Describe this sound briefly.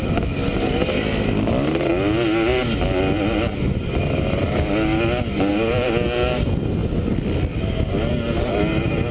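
Dirt bike engine revving up and easing off over and over, its pitch rising and falling with throttle and gear changes, heard from the rider's helmet camera.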